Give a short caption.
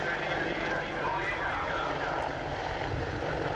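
RNLAF AH-64D Apache attack helicopter flying a display pass, its twin turboshaft engines and rotors running steadily, with a voice speaking over it.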